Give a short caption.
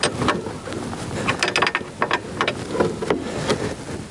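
Metal wrench clicking and clinking on the jam nut of a Polaris snowmobile's chain case tension bolt as the nut is tightened back up.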